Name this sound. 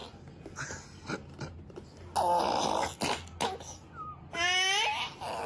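baby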